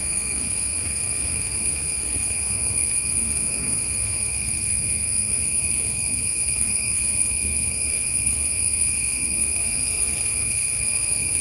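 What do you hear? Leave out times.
Steady, unbroken high-pitched trilling of insects, over a low background rumble.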